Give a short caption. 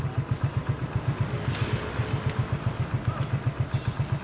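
A small engine idling steadily with a low, even putter.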